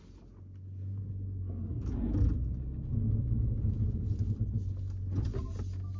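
Vehicle rumbling low and steady as it works over rough off-road ground, with a couple of short knocks. The rumble builds about a second in.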